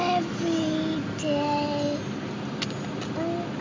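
A young girl singing a slow tune unaccompanied, holding a string of drawn-out notes that step up and down, with a short pause midway.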